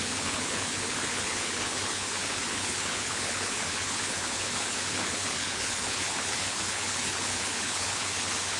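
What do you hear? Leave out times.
Steady, unbroken rushing noise of running water in a koi holding tank, with a low hum underneath.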